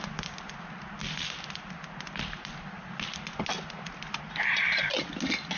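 Campfire crackling, with irregular sharp pops of burning wood at uneven intervals and a short louder noise about four and a half seconds in.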